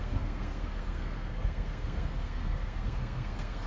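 A steady low rumble of outdoor background noise, with no distinct events standing out.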